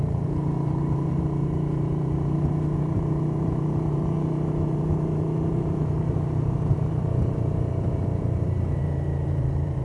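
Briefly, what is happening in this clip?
1982 Moto Guzzi 850 Le Mans III's air-cooled V-twin, on Lafranconi Riservato Competizioni exhausts, running under way, its pitch rising and falling a few times. It is heard through a cotton cloth from the rider's jacket pocket, with wind noise and valvetrain sound.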